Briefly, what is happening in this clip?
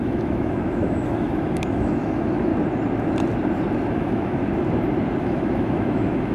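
VL11M DC electric locomotive hauling a freight train, approaching: a steady rumble of the locomotive and wagons on the rails, with a couple of faint clicks.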